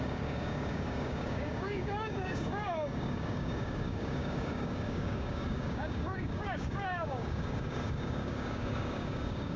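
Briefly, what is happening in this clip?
ATV engine running steadily under way on a gravel road.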